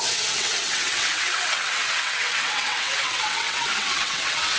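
Food going into hot oil in a frying pan on a charcoal stove, setting off a loud sizzle that starts suddenly and then keeps on steadily.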